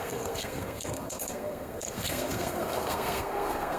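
Glass dropper and amber dropper bottle handled in gloved hands: a string of small, sharp glass clicks and taps through the first two seconds or so, then softer handling sounds.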